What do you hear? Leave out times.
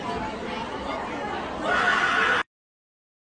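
Indoor chatter of several voices with a single sharp knock just after it starts.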